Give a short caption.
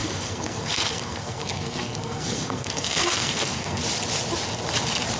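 Hen pecking at a slice of salami held in a hand and stepping about on dry leaves.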